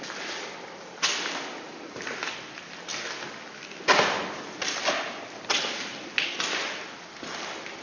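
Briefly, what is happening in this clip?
Footsteps and scuffs on a concrete floor.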